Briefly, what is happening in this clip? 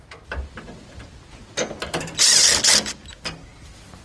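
Cordless drill driving in the grille's top bolts to snug them.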